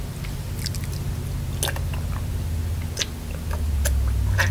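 A person chewing a mouthful of food close to the microphone, with scattered soft, wet mouth clicks, over a low steady hum that grows a little louder near the end.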